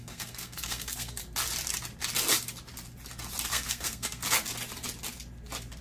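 Foil wrapper of a trading-card pack being torn open and crinkled, a run of rustling bursts, the loudest about two seconds in.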